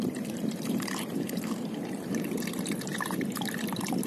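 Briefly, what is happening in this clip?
Shallow water trickling and splashing, with small irregular wet splashes from a hand moving in the water.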